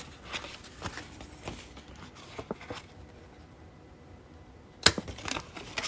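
Handheld 1/8-inch hole punch pressed through patterned paper, with light paper rustling and small clicks as the bag is handled, and one sharp snap about four and a half seconds in.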